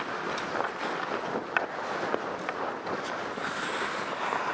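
Hockey skate blades scraping and carving on rink ice, a steady hiss broken by scattered sharp clicks of sticks and pucks.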